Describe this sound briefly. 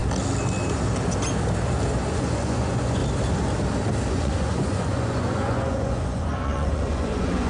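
Case CX210D excavator's diesel engine running steadily as the machine works.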